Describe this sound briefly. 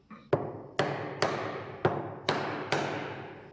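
Metal-headed hammer striking the handle of a Narex mortise chisel as it chops a mortise in a block of wood.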